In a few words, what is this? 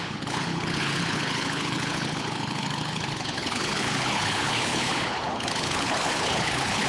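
motorcycle engine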